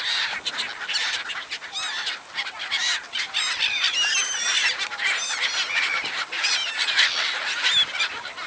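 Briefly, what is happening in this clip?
A flock of black-headed gulls calling over the water.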